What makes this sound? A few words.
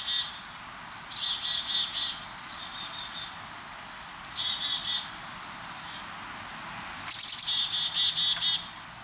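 songbird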